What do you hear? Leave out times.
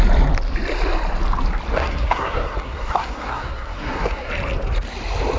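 Wind buffeting the microphone with a steady low rumble over choppy lake water splashing and lapping.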